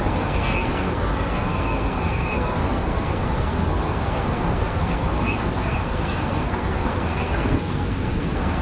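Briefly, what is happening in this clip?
A flock of northern lapwings calling in flight.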